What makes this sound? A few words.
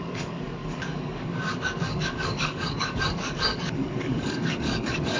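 metal file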